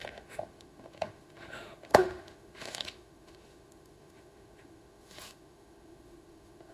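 Yellow slime being handled and pulled from a plastic tub: a quick series of sharp clicks, crackles and crinkles in the first three seconds, the loudest a little after two seconds, then one faint rustle later on.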